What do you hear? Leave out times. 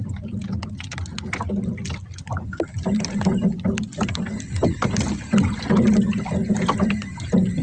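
Small wooden fishing boat on the sea: a steady low wash of water around the hull.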